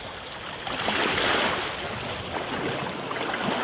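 Water rushing and splashing along the hull of a sailing yacht under way, with wind; a louder wash comes through about a second in.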